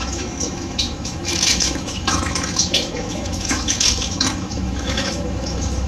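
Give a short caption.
Dry rusks being broken into pieces by hand: faint, irregular crisp snaps and crackles, with small knocks as pieces drop into a stainless steel mixer jar.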